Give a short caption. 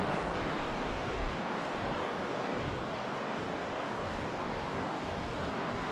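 Steady rush of flowing river water.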